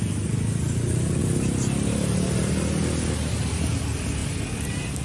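Motor vehicle engine running close by, a loud low rumble that rises slightly in pitch about two seconds in.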